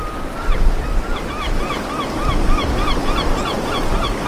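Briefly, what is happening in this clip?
Seaside ambience.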